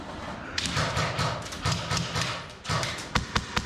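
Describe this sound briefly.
Airsoft gunfire.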